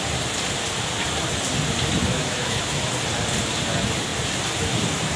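Heavy monsoon rain falling steadily on waterlogged brick paving and grass.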